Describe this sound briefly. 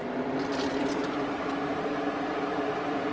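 A 16-inch crate fan with stepless PWM speed control spins up.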